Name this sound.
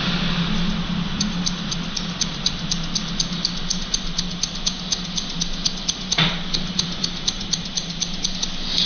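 scissors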